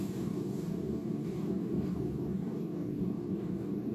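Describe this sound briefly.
A steady low rumble starts suddenly out of silence and holds at an even level, with a few faint clicks above it.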